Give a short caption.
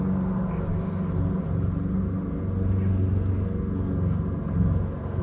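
A steady low machine hum, like a motor or engine running without a break, with a deep drone and a few steady tones above it.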